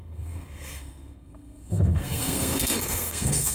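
A low steady hum at first, then from about halfway in the rustling and rubbing of a hand-held camera being moved about, with a few light knocks.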